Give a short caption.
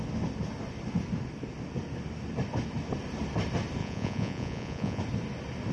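Train running along the track: a steady low rumble with wheels clicking over the rail joints, heard from inside a moving carriage.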